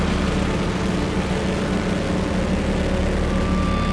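FPV racing quadcopter's electric motors and propellers buzzing steadily, with a thin whine running through it.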